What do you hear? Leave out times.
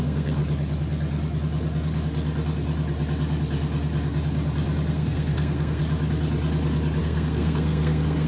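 Chevrolet 327 small-block V8 with an Edelbrock carburetor idling steadily.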